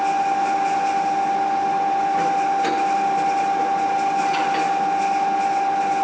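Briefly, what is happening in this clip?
Milling machine spindle running in low gear with a steady whine, the chamfer tool spinning clear of the work.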